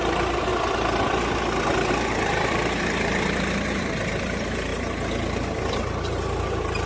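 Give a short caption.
Swaraj 855 FE tractor's three-cylinder diesel engine running steadily under load while pulling a disc plough through the soil.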